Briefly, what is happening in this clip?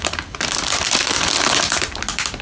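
Thin plastic bags and cellophane wrap around plastic model-kit runners crinkling and rustling as they are handled, in uneven bursts with short pauses between.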